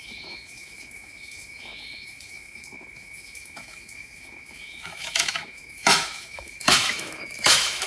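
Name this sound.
knife chopping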